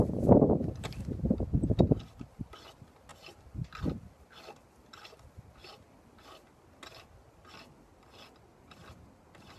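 A flag rope pulled hand over hand through a pulley on a post, hoisting a flag. There is loud rubbing and knocking in the first two seconds and another knock about four seconds in, then a regular faint clicking about two to three times a second.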